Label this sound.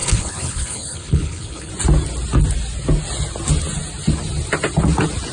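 footsteps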